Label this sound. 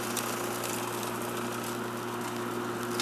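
electric lawnmower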